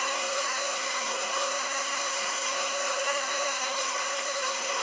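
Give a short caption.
A steady machine whine with several fixed pitches over a hiss, unchanging throughout, like a small motor or fan running continuously.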